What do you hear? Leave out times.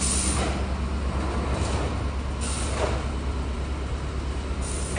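M&R Stryker automatic screen printing press running.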